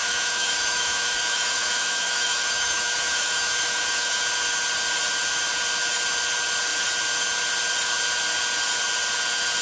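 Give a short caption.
DeWalt router spindle on a CNC machine running at high speed while a 1/8" two-flute upcut bit mills quarter-inch aluminum plate. A steady whine made of several high tones over a hiss, with no change in pace.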